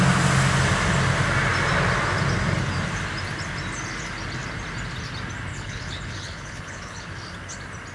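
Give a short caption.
Small birds chirping and twittering in quick, scattered high calls.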